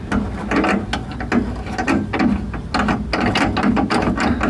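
The blade-height mechanism of a switched-off table saw is being cranked, giving a quick, uneven run of mechanical clicks and ticks from its gearing as the blade is set to cut a groove in a board.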